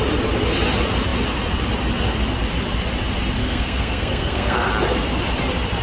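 Steady low rumble of street traffic and city noise.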